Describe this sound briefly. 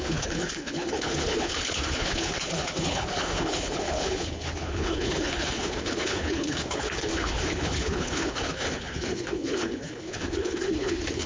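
Racing pigeons cooing almost without a break, a low wavering coo that keeps going throughout. A low rumble and a few light clicks run underneath.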